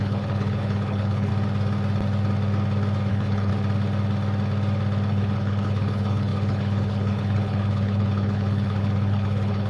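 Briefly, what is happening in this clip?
Super 8 film projector running with a steady mechanical hum.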